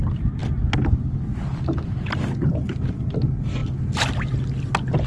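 Irregular clicks, knocks and a few short splashy hisses of a small flathead being reeled in and brought aboard a fishing kayak, over a low steady hum.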